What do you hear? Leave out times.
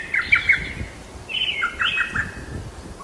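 Songbirds singing.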